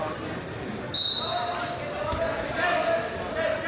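Referee's whistle: one short, high-pitched blast about a second in, restarting the bout. Voices shout over the hall's background noise before and after it.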